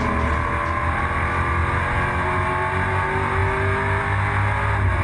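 Race truck engine heard from inside the cockpit, running hard at high, fairly steady revs with a heavy rumble. It cuts off abruptly near the end.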